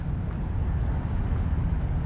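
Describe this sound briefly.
Steady low rumble of idling truck and vehicle engines.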